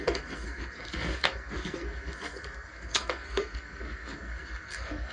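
Eating sounds of a meal taken by hand: fingers mixing rice on metal plates and chewing, heard as many small scattered clicks and smacks over a low steady hum.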